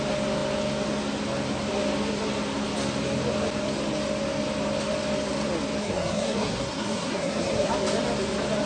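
Engine of a self-loading concrete mixer running with a steady hum while it discharges concrete down its chute, with people's voices in the background.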